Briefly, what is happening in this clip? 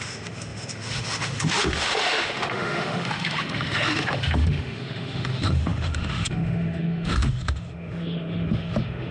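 Water splashing and hard knocks as a Murray cod is scooped into a landing net beside a boat and the net is handled against the hull.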